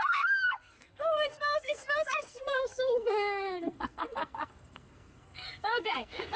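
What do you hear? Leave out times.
A young girl shrieking and squealing in a string of high-pitched screams as soy sauce is poured over her head.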